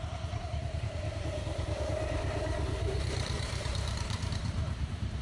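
A motor vehicle engine running, rumbling and growing louder over the first few seconds, with a rapid high ticking about halfway through.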